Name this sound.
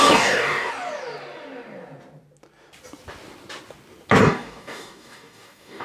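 table saw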